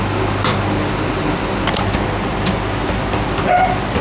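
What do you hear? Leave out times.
Typing on a laptop keyboard.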